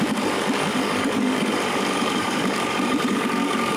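Mercury 110 9.8 hp two-cylinder two-stroke outboard running steadily in a test tank, being test-run after a water pump impeller replacement. A thin steady whine sits above the engine note.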